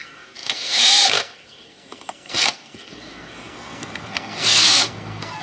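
Cordless drill-driver running in short bursts, driving screws into the metal cover of a UPS battery module: a longer burst about half a second in, a brief one near the middle and two more towards the end.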